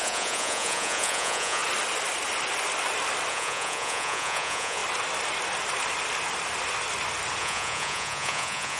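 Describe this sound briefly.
A 10mm-scale model of a Stanier Coronation Pacific locomotive and its coaches rolling along a raised garden track, giving a steady rattling rush of wheels on rail.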